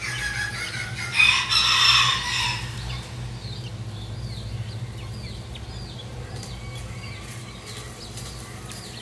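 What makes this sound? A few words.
rooster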